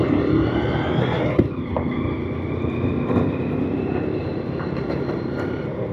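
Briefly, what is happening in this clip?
Motorbike engine running as it is ridden over a rough gravel road, heard from the rider's own bike.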